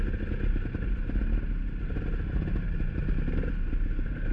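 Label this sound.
dirt bike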